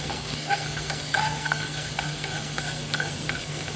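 Chopped bacon sizzling in a stainless steel skillet on a portable butane burner, stirred with metal tongs that give small scattered ticks and scrapes against the pan, over a low steady hum. The bacon is still rendering its water and fat, a few minutes short of browning.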